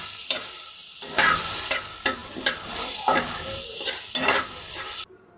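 Onion pieces and green chillies sizzling in hot oil in a pan while being stirred, with scrapes against the pan about every half second to a second. It starts just after a brief gap and cuts off suddenly near the end.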